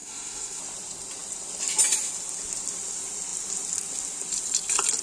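Bhatura dough deep-frying in hot oil in a kadai: steady sizzling, with a louder burst of crackling about one and a half seconds in.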